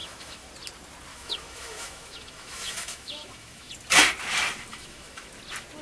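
Short, high bird chirps repeat throughout. About four seconds in comes a loud, brief rush of noise, followed by a softer one, as a round of flatbread dough is laid onto the hot domed iron griddle over the wood fire.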